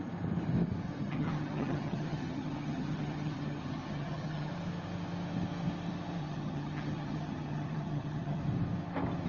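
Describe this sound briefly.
Komatsu PC400LC-7L excavator's 11-litre six-cylinder turbo diesel engine (SAA6D125E-3) running, with a thin high whine that rises and falls several times and scattered knocks.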